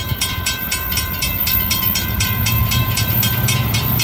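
Railroad crossing bell ringing in quick, evenly spaced strikes, about four or five a second. A low rumble of passing car traffic grows from about two seconds in.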